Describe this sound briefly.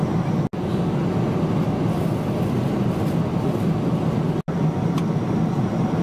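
Steady cabin noise of a Boeing 777-300ER in cruise: the hum and rush of its GE90-115B engines and airflow, heard from inside the economy cabin.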